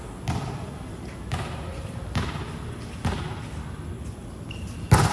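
A volleyball bounced on the hard court floor four times, about a second apart, then one sharper, louder smack about four and a half seconds in, typical of the ball being struck for a serve.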